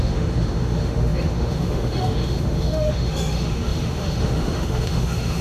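Insects chirping in a steady rhythm of short, high pulses, over a low, steady outdoor rumble.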